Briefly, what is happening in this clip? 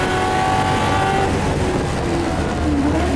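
Historic race car's engine at racing speed, heard from inside the cockpit.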